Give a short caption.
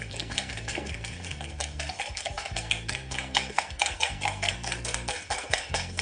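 Metal fork beating eggs and mashed banana in a glass bowl.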